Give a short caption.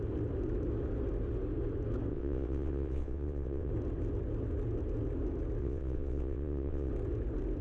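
Steady rush of wind over the microphone, with the hum of a time-trial bicycle's tyres rolling fast on asphalt.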